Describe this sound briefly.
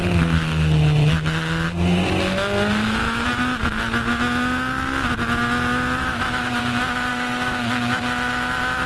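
Onboard sound of an open-cockpit sports racing car's engine at racing pace.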